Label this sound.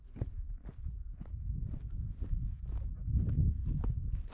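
footsteps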